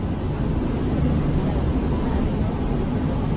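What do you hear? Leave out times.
Orion VII city bus driving, heard from inside the passenger cabin.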